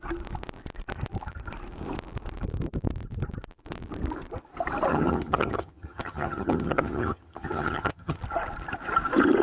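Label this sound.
waterfall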